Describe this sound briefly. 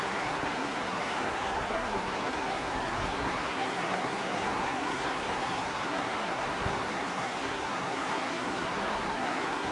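Shallow river water rushing over a stony bed: a steady rushing noise, its level shifting a little from shot to shot.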